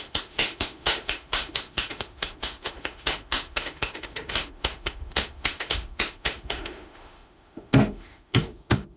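Rapid, even tapping, about four to five sharp taps a second, that thins out around six and a half seconds in, followed by four louder, separate knocks near the end.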